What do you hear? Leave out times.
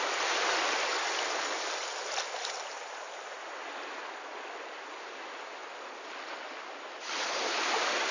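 Running water, a steady rush like a stream.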